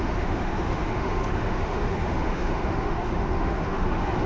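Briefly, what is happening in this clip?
Tobu 10030 series electric train running at speed, heard from inside the passenger car: a steady rumble of wheels on rail with faint steady motor and gear hum.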